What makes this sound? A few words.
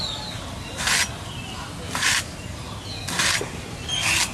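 knife cutting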